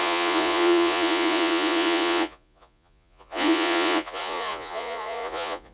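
Electric motors of an FPS EX-16M (WLtoys 16800) RC excavator whining steadily as the arm is raised by remote control. The whine stops for about a second, then comes back in short runs, its pitch wavering as the motors are driven at varying speed.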